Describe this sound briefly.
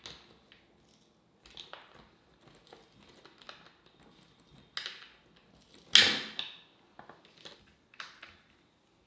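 Skateboard parts being handled on a tabletop: scattered clicks and light knocks of the truck, wheels and hardware against the deck and table.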